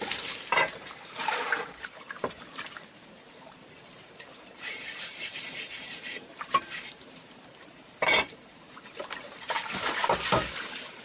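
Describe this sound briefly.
Pots and utensils knocking and clattering, with water splashing and pouring in between.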